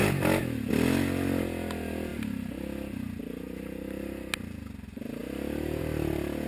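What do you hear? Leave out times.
Yamaha Grizzly ATV's single-cylinder four-stroke engine pulling through mud, its revs rising and falling.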